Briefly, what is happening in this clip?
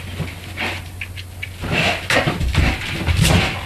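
A bull terrier rummaging in a cushioned wicker dog basket with a tennis ball: irregular rustling, scraping and creaking of the wicker and cushions, with a few sharper knocks.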